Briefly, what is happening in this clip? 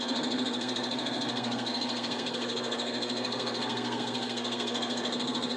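Wood lathe running steadily with an even hum, spinning a small bottle-stopper blank while a paper towel buffs friction polish into it.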